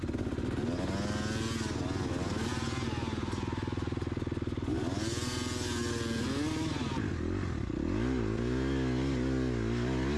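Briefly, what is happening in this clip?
Dirt bike engine running at low speed on a technical trail, its revs swelling and dropping repeatedly as the throttle is worked.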